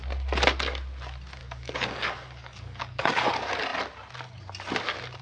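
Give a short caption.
Gritty bonsai potting medium crunching and scraping in irregular bursts as the soil in the pot is worked loose around the roots, ahead of pulling the plant out for repotting.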